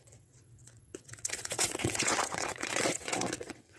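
Sticker packet wrapper crinkling as it is handled and opened: a dense run of crinkles starting about a second in and dying down just before the end.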